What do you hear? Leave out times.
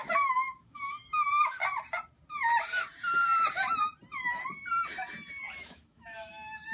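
A young girl's high-pitched excited screams and wailing sobs. She is overcome with joy at being given a kitten.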